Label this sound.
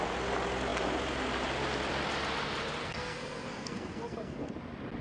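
truck engine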